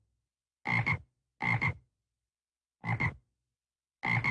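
Frog croaking: short croaks, each in two quick pulses, repeated about once a second with silence between.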